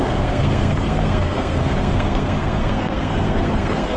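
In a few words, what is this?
electric bike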